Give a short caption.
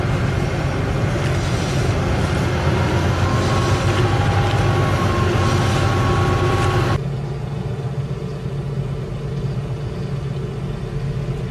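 Ships' diesel engines running with a steady low rumble while a small fuel tanker lies alongside a fishing vessel.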